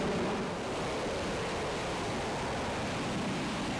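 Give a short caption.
Jet noise from the Boeing X-32B in hover: a loud, steady rush with a few steady tones underneath.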